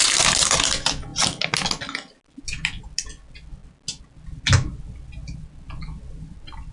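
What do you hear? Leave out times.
Trading cards handled and flipped one by one, their edges clicking and sliding against each other in quick irregular clusters.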